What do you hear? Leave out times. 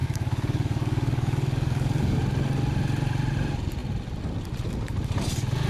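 Motorcycle engine running steadily under way at an even cruising speed, seen from the rider's seat, with a fast regular putter.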